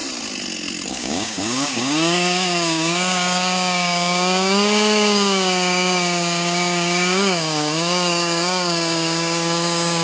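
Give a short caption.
Stihl two-stroke chainsaw cutting through a large log at full throttle, its engine pitch sagging briefly several times as the chain loads in the wood.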